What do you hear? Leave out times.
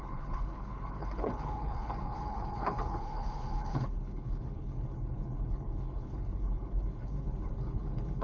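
A car driving, heard from inside the cabin: a steady low engine and road rumble, with a few short clicks or knocks scattered through.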